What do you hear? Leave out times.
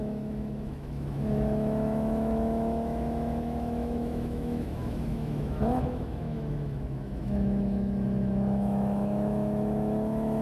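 2014 Nissan 370Z Nismo's 3.7-litre V6 under hard acceleration, heard from inside the cabin, climbing steadily through the revs around 5,000 rpm in third gear. The note falls away several times as the throttle is lifted for corners, with a few quick rev spikes.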